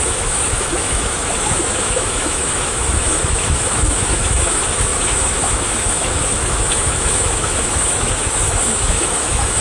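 Steady background ambience: an even hiss with a continuous high-pitched drone that holds all through, over an irregular low rumble.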